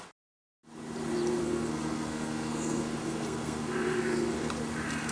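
Original field sound of a wolf enclosure after a short gap of silence: a steady low hum and hiss, with a few faint short whines from wolves licking at each other's mouth corners, a gesture of active submission.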